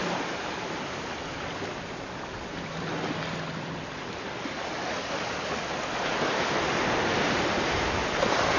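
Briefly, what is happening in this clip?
Small sea waves washing in over coastal rocks.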